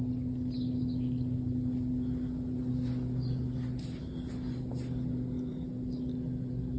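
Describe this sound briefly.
A steady low hum made of a deep tone and a stronger one an octave above it, running unbroken, with a few faint soft ticks.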